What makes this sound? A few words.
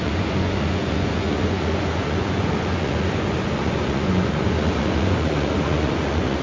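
car engine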